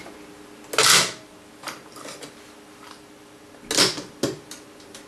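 Akai GXC-39D cassette deck's piano-key transport mechanism clicking and clacking as its keys are worked: a click as playback stops, a louder clack about half a second in, and more sharp clicks around three and a half seconds in at the cassette door, over a faint steady hum.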